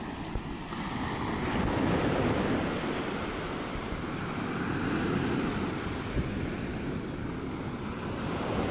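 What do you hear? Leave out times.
Small surf breaking and washing up a sandy beach.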